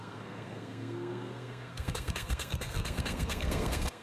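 A motor hum building up for about two seconds, then from about halfway a loud, rapid, uneven clatter that stops abruptly.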